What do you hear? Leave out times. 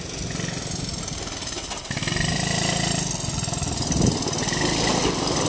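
Honda ATC185S three-wheeler's single-cylinder four-stroke engine running under riding.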